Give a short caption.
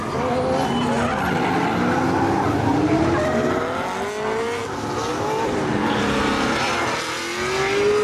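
Drift cars sliding sideways through a corner, their engines revving up and down over the squeal and hiss of spinning tyres.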